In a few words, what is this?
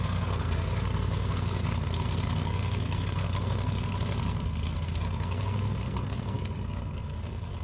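car engine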